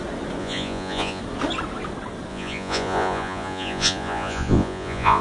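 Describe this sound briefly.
Budgerigars chirping and chattering in short, irregular calls.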